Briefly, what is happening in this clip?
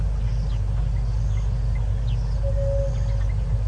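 White-faced whistling duck ducklings peeping, in a dense run of short high peeps in the latter half.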